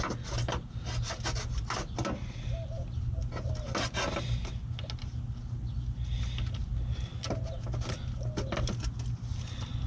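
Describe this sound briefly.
Scattered clicks, taps and rustles of plastic parts and wiring being handled as an HID ballast and its wiring harness are fitted behind a headlight, over a steady low rumble.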